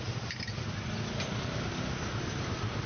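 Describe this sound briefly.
Steady low engine rumble of street traffic, with a few faint clinks.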